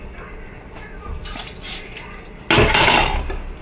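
Metal kitchen tongs clinking against the air fryer basket and a ceramic plate while a chicken drumstick is moved, then a louder clatter about three seconds in as the tongs are set down on a plate.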